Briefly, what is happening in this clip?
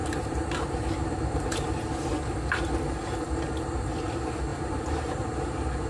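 A cooking spoon knocking and scraping against a nonstick pot while powder is stirred into simmering broth.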